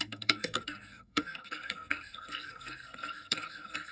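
Metal spoon stirring hot cocoa in a ceramic mug, clinking against the sides several times a second, with a brief pause a little over a second in and the liquid swishing as the stirring goes on.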